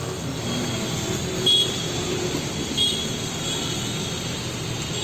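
Heavy rain and traffic on a waterlogged road: motorbikes, scooters and cars passing through the downpour. Two brief louder sounds stand out, one under two seconds in and another about three seconds in.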